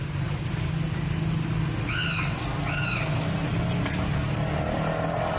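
Two short arched animal calls, under a second apart, about two seconds in, over a steady low hum.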